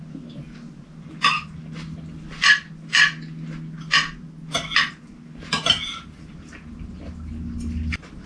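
Metal forks and spoons clinking against ceramic plates while eating: a string of sharp, unevenly spaced clinks.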